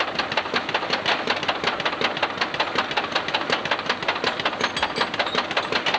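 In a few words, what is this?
engine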